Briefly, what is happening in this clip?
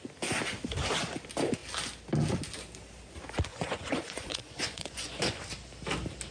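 Handling and movement noise: scattered soft knocks, clicks and rustles.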